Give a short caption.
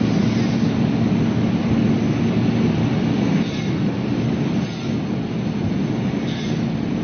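Air-cooled chiller running and cooling down toward its set point: a loud, steady mechanical hum from the compressor and condenser fans.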